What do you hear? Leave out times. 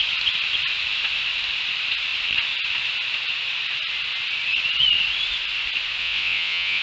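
Outdoor ambience from a treetop eagle-nest microphone: a steady high-pitched hiss, with a few faint wavering bird chirps and soft clicks from the nest.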